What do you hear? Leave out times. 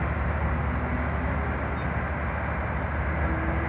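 Steady low drone of a towboat's diesel engines as it pushes barges along the river, even in level throughout.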